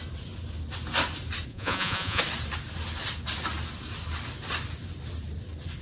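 Plastic packaging rustling and crinkling in short bursts as a wrapped bicycle wheel is handled over its cardboard box and its plastic sleeve is pulled off, over a low steady hum.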